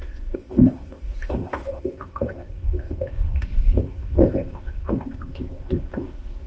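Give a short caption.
Irregular knocks, taps and rustles as a small zander and the tackle are handled in an inflatable PVC boat while the fish is being unhooked.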